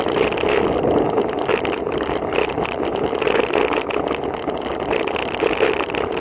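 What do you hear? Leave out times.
Steady rolling noise of a bicycle ride on city pavement, picked up by a bike-mounted camera: tyre hum with the rattle of the bike and mount.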